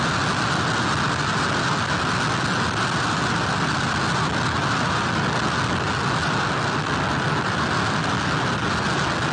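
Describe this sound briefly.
Hurricane storm noise of wind, driving rain and heavy surf picked up by an outdoor webcam's microphone. It is a steady, unbroken rush.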